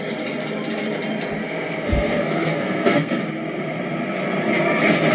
Sound effects > Vehicles
tram sounds emmanuel 11
line, 23, tram